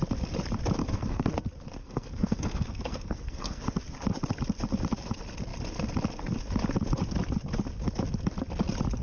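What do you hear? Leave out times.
Mountain bike descending a rough downhill trail: steady clattering and knocking of the frame, chain and tyres over rocks and roots, with heavy rumble.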